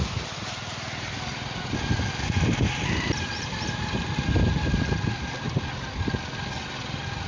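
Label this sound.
vehicle horn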